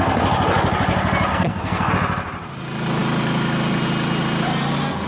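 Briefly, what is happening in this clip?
A small engine running steadily.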